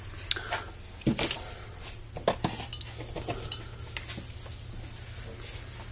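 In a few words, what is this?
hand tools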